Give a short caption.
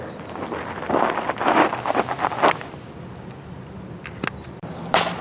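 Croquet mallet striking a croquet ball.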